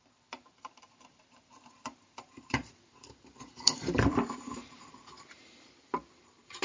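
Light clicks and taps of fingers handling a refrigerator control circuit board, with a louder scrape and knock about four seconds in as the board is tipped and turned over.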